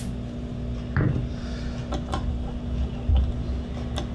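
Small clicks and taps of metal gearbox parts being handled as a gear is set into a Ver3 airsoft gearbox shell, with one sharper knock about a second in.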